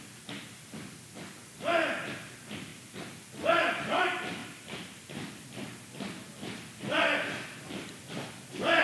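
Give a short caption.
A file of police recruits marching in step on a hard floor, their footfalls thudding in a steady rhythm.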